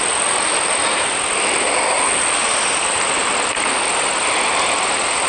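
Insects trilling steadily and high-pitched in a grassy meadow over a faint hiss of open-air background, with a single light tick about three and a half seconds in.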